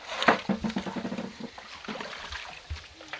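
Water splashing and sloshing as a large pot holding rui broodfish is pushed down and tipped over in a breeding tank to release the fish, with one loud splash about half a second in.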